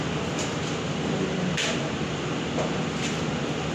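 Serving spoons, tongs and plates clicking and knocking lightly as food is dished out, a few separate clicks with the sharpest about two seconds in, over a steady background hum.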